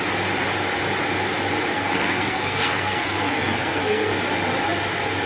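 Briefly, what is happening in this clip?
Steady hum and hiss of equipment running in a hemodialysis ward.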